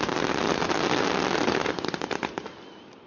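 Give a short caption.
Setti Fireworks aerial shells in a dense, unbroken barrage of bursts and crackle.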